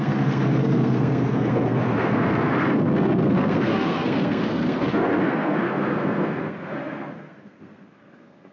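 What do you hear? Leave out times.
Engines of a twin-engine B-25 Mitchell bomber running loud and rough as it comes in low, a coarse rumbling drone over a steady low hum.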